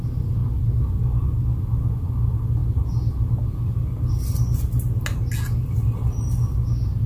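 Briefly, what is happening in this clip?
A steady low hum of room background, with faint, scattered light clicks and taps from a small brush dabbing glitter onto a wet acrylic pour painting.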